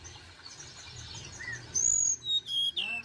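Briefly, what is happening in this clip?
Hill blue flycatcher singing.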